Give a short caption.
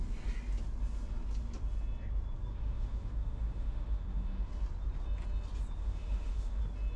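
Inside a coach bus: steady low diesel engine rumble.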